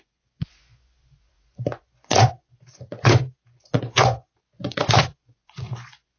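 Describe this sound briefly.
Purple glossy slime being kneaded, squeezed and poked by hand: a string of short, irregular wet squelches and air-pocket pops.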